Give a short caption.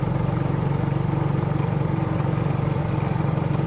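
Single-cylinder engine of a Trailmaster Hurricane 200X mini bike running at a steady, even speed while riding, with no revving up or down.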